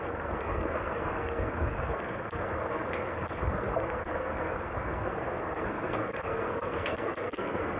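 Irregular light clicks and ticks, a dozen or so, the sharpest about two and a half seconds in, over a faint steady room hum.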